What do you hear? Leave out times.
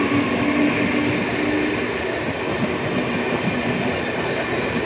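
An electric multiple-unit (MEMU) train passing at speed, its wheels clattering over the rail joints.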